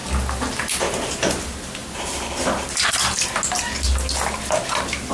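Water splashing and dripping in a plastic tub as a baby monkey moves about and handles a mango in it: irregular small splashes, with a louder splash about three seconds in.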